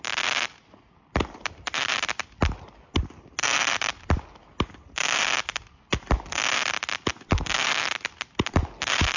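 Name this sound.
firework cake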